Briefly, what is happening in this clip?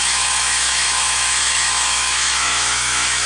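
Makita LXT brushless 1/4-inch hex impact driver hammering steadily under heavy load as it drives an 8-inch screw deep into a moist log.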